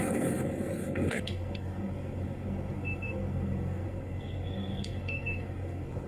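Cloth rubbing on a granite countertop, then a sharp click about a second in. After it come a few short, high beeps from a handheld infrared thermometer taking the temperature of the hot roti-maker plate, over a low steady hum.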